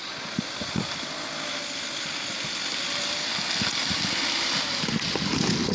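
Volkswagen Golf rolling slowly towards, a steady hiss growing louder as it nears, with a scatter of sharp crackles from grit under the tyres in the last two seconds.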